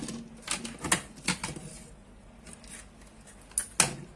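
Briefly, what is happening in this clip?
Two plastic two-way wall switches handled and set down on a tabletop: scattered clicks and light knocks, some in quick clusters.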